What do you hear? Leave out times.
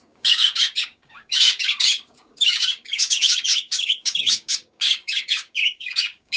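A flock of pet cockatiels and budgerigars chattering and squawking, with rapid high calls overlapping almost without a break.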